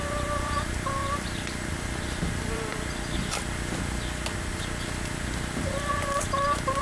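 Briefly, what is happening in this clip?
A chicken clucking.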